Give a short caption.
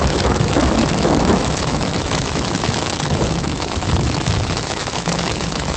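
Heavy rain falling on a tent's fabric, heard from inside the tent as a loud, dense patter.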